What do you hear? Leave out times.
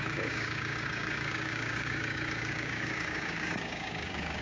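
Engines of a tractor-drawn herbicide spraying rig running steadily, with a water pump driving the spray hose. The engine note shifts a couple of times, and there are a few sharp clicks.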